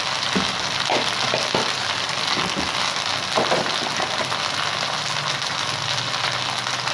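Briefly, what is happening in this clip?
Minced meat (qeema) frying in oil in a non-stick wok, a steady sizzle, with a few sharp taps along the way.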